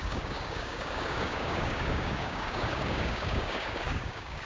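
Rough surf washing over a half-submerged rock, foaming water rushing and churning, with wind rumbling on the microphone.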